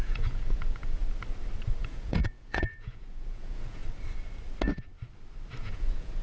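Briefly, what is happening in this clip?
Metal climbing gear on a trad rack clinking as the climber moves up the crack.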